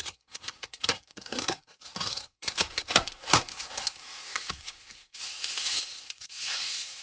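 Cardboard shipping box being torn open by hand: irregular ripping, scraping and snapping of the flaps. From about five seconds in, plastic bubble wrap rustles and crinkles as it is pulled off.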